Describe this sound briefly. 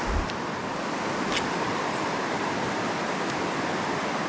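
Rushing river water: a steady, even wash of current noise.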